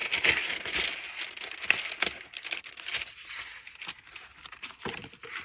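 Paper and card rustling and crinkling as the pages of a thick handmade paper journal and a paper tag are handled, with a few short soft ticks and taps.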